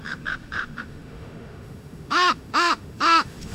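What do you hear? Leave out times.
Ravens calling.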